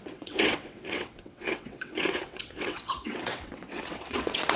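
Walkers MAX ridged potato crisps being bitten and chewed: a run of irregular crunches.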